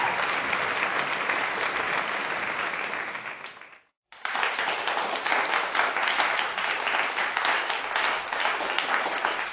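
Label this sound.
applause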